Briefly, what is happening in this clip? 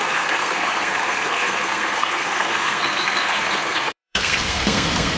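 A run of nature recordings joined by abrupt cuts.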